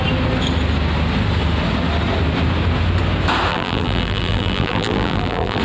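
Coach bus's diesel engine running low as the bus drives slowly off a ferry ramp, with a brief hiss about three and a half seconds in.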